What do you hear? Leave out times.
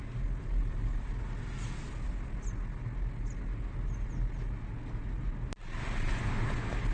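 Steady low road and engine rumble inside a Kia Seltos cabin moving at highway speed.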